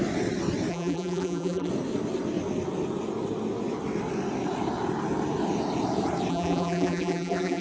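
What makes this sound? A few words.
air gun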